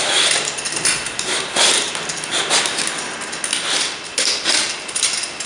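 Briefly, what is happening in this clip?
Hand vegetable peeler scraping the skin off a round eggplant in a run of short, irregular strokes.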